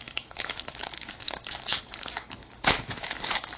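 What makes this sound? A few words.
foil wrapper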